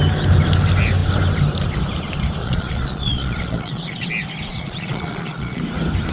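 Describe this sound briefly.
Birds calling, faint.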